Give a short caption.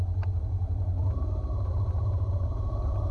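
Motorcycle engine running with a steady low rumble, heard from on the bike while riding.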